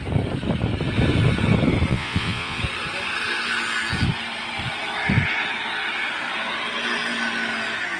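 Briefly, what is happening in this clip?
Electric angle grinder with a cut-off disc running under load, cutting into a small metal bracket with a steady, gritty hiss.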